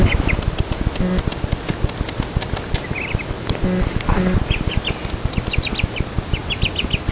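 A baby duckling peeping: short high chirps, scattered at first and then in a quick run through the second half, with scattered knocks and rustles.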